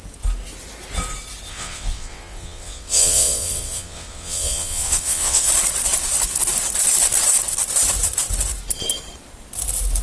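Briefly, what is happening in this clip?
Hands rubbing damp rice flour between the palms in a glass bowl, a soft crumbly rustling.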